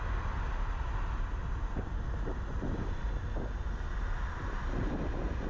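Steady riding noise from an electric scooter at speed: wind rumbling on the microphone over continuous road and tyre noise.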